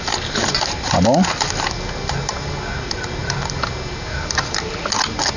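Light, irregular clicks and taps of a clutch release bearing being handled and slid onto the gearbox's guide tube, its plastic bushing and metal parts knocking together, with several clicks in quick succession near the end.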